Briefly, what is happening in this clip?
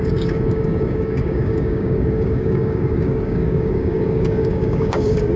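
Airliner cabin noise during the landing roll, with the ground spoilers up: a steady jet-engine hum over a rumbling roar, with a few light rattles.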